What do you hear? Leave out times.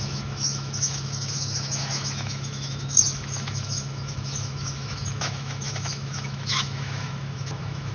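Plastic cling film crinkling and crackling in scattered small clicks as the stretched wrap is handled, over a steady low hum.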